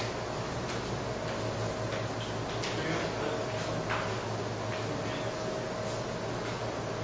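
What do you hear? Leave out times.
Steady low electrical hum with a thin steady tone above it and constant hiss, with a few faint clicks now and then.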